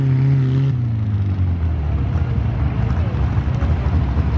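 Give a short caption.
Garden tractor engine running flat out while pulling a weight sled.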